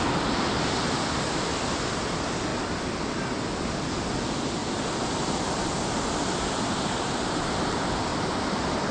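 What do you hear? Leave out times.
Surf breaking and washing on a beach in rough seas, a steady rushing noise, with wind buffeting the microphone.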